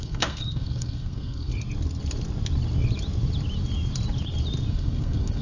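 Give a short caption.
Wood campfire crackling and popping over a steady low rumble of burning, with a few sharper pops standing out. Insects chirp in short repeated calls in the background.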